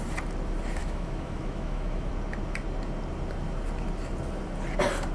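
Steady background hiss of a lecture-room recording with a constant low mains hum, a few faint clicks, and a short breathy burst near the end.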